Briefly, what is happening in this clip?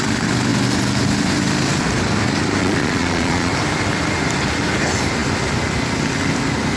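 Road traffic on a wet road: steady engine hum and tyre noise.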